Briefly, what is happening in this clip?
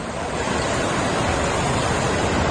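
Fast-flowing floodwater rushing across a road, a steady noise of moving water.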